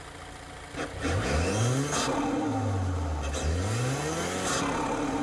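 The 2021 Mazda 3 Turbo's turbocharged 2.5-litre four-cylinder, heard at the open cone filter of its Corksport short ram intake. It idles, then is revved twice, the pitch rising and falling each time, with short bursts of hissing intake noise around each rev.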